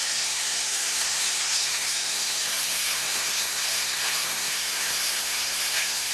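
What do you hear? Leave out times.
Steady hiss of a hand-held plastic welder as gray TPO welding rod is melted onto a polypropylene headlight housing to build up a broken mounting tab.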